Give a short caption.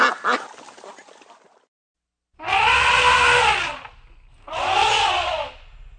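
An animal calling.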